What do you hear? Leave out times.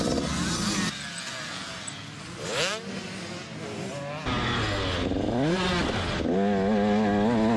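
Dirt bike engine heard from a camera on the bike, revving up and falling back again and again as the rider works the throttle around the motocross track.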